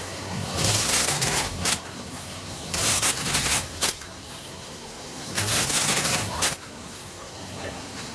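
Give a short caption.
Vertical form-fill-seal packaging machine running.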